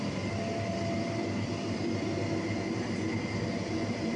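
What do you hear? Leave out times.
Steady hum and rumble of air-conditioning machinery running.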